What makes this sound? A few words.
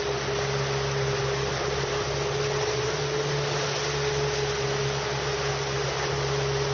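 motorboat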